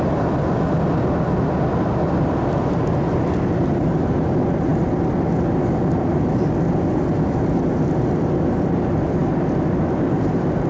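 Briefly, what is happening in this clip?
Steady cabin noise of a Boeing 737-300 at cruise, heard inside the cabin: the even rush of airflow and the CFM56 turbofan engines, with a faint steady whine underneath.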